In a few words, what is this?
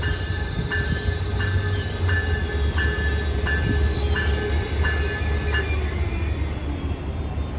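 crossing bell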